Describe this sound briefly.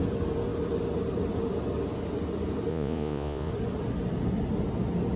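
Car wash dryer blowers running: a steady rushing noise with a held hum, heard from inside the car's cabin.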